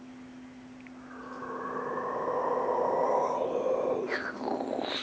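A dog makes one long, drawn-out vocal sound, like a whining groan or yawn. It swells from about a second in and fades out about three seconds later, over a steady low hum.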